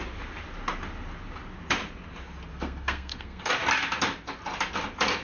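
Plastic cover panel of a Canon Advance 4245 copier being handled and fitted into place over the laser unit: single light knocks about once a second, then a busier run of plastic clicks and rattles in the second half.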